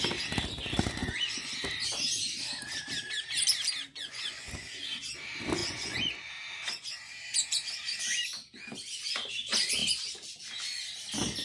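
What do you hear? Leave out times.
A flock of caged lovebirds and other small parrots chattering: many overlapping high-pitched squeaks and chirps, with scattered knocks and rustles.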